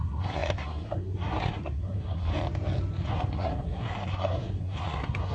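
Metal spoon pressing and stirring packed cornstarch in a container, giving squeaky crunching strokes about twice a second over a steady low hum.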